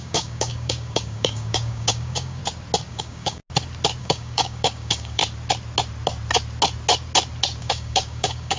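Steady pounding in a coconut-shell bowl: a fist-held pounder strikes down into the shell, crushing red chilies, in even sharp knocks about three to four times a second.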